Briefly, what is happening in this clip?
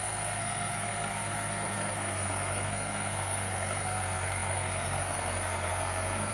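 Diesel engine of an Escorts backhoe loader running steadily while it loads soil, a constant low drone with little change.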